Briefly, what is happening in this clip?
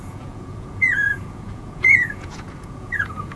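Sleeping Shiba Inu puppy whimpering.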